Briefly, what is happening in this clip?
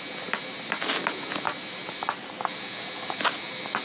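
Stylus tip tapping and clicking on a tablet screen during handwriting.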